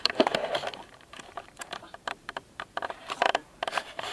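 Handling noise close to the microphone: an irregular run of sharp clicks, knocks and scrapes as the camera and gear are picked up and moved about.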